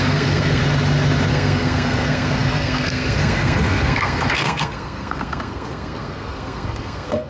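Petrol pump dispenser humming steadily while fuel is pumped, stopping about three seconds in. Then a few sharp metal clunks as the fuel nozzle is handled, and a single click near the end.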